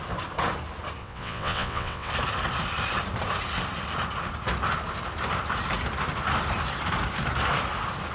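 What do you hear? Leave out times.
Excavator engine running under load as its bucket tears down an old building, with repeated sharp cracks and crashes of breaking structure and falling debris over the steady engine rumble.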